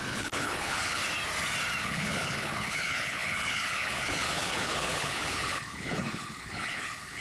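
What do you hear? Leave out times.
Red double-deck regional train passing close at speed.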